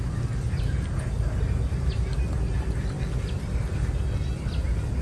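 Someone chewing soft, springy agar jelly with faint wet mouth clicks, a few times, over a steady low outdoor rumble.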